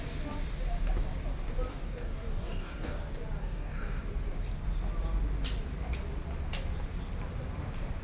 NTU Hospital Station, Taipei City - MRT entrance
in the National Taiwan University Hospital Station, The crowd, Sony PCM D50 + Soundman OKM II
Taipei City, Taiwan, 9 October